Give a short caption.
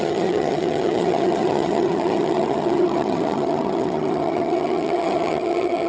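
Onboard sound of the GoFast amateur solid-fuel rocket climbing: a loud, steady rushing roar of motor and airflow with a droning tone.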